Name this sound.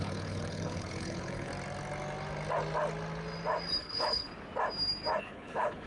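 vehicle engine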